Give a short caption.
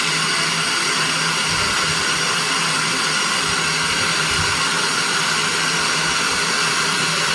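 Gas brazing torch flame hissing steadily as it heats the copper capillary tube joint for silver brazing.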